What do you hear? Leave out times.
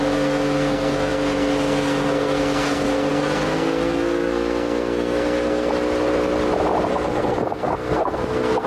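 A motorboat's engine running steadily under way.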